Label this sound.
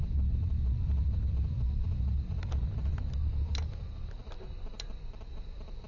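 rumble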